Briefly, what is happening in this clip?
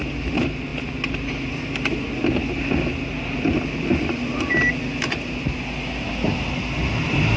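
Suzuki APV automatic transmission humming steadily with a high whine over the idling engine, while the gear selector clicks repeatedly through its detents.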